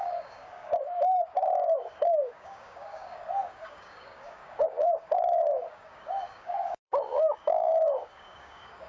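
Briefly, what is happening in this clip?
Zebra dove cooing.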